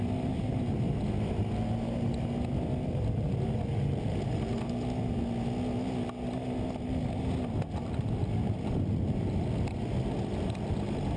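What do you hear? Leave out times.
Racing quad's engine, heard close from a camera mounted on its handlebars, revving up and dropping back again and again as the rider accelerates and backs off between turns.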